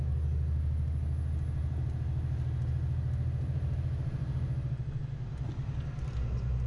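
Long-haul truck's diesel engine running with a steady low drone as the truck pulls away slowly. The drone drops briefly about five seconds in, then comes back strong near the end.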